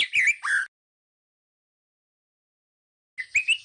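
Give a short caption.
Juvenile male white-rumped shama singing loud, fast phrases of rapid whistled and chattering notes, in four bursts with short silent pauses between them.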